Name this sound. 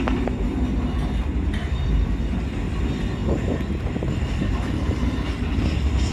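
tram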